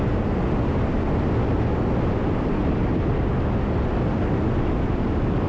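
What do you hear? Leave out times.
City bus driving along a road: a steady low rumble of engine and tyre noise.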